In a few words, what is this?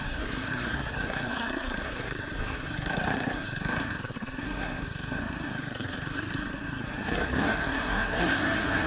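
motorcycle engine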